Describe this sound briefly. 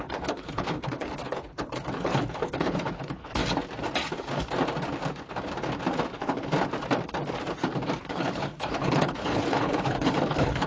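Rain pattering on a car's windshield and roof, heard from inside the car as a steady hiss full of small drop taps.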